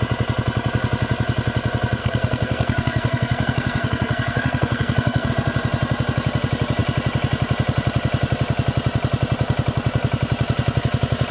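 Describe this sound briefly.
Kamco walk-behind power tiller's single-cylinder diesel engine running steadily under load as the tiller puddles a flooded rice paddy, a fast even beat.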